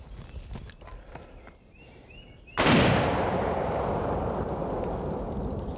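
One loud explosive blast as a charge packed in a tree trunk goes off, followed by a long echoing rumble that slowly fades.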